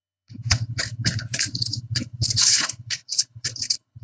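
Paintbrush stroking glue over thin decoupage paper, short scratchy strokes several a second, with rustling of the paper sheets.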